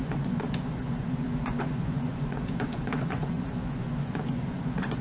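Keys tapped on a calculator: irregular short clicks, several a second, over a steady low hum.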